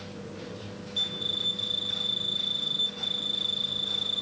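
Casio IT-300 barcode terminal sounding its read-confirmation beep over and over as it rescans a single barcode about 27 times a second, so fast that the beeps merge into one high, slightly fluttering tone. It starts about a second in and breaks off briefly once. Each beep marks a successful read; the run totals 108 reads in under four seconds.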